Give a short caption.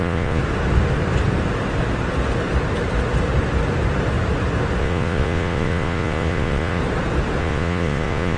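Steady running noise heard inside an Amtrak Amfleet I passenger coach as the train rolls into the station: a continuous rumble of wheels and running gear on the rails, with a faint steady hum.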